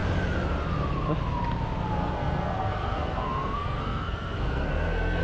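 Siren wailing in slow cycles of about four seconds: each one jumps up in pitch, climbs a little, then slides slowly down. A motorcycle's engine and wind rumble run underneath.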